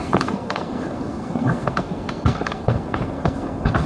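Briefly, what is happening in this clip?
Tools and car parts clicking and knocking as they are handled at a wheel hub: scattered single knocks.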